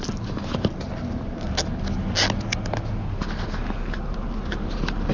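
White adhesive tape being pulled off its roll and wrapped around a plastic rod tube, a run of short scratchy rips and handling scrapes, the loudest rip about two and a half seconds in. A steady low hum runs underneath.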